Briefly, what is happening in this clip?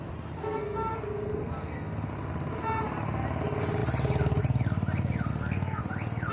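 Indian telephone ringback tone through a phone's speaker.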